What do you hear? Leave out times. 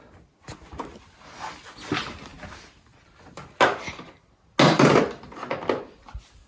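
Hand tools and tractor front wheel hub parts being handled: scrapes and light clinks.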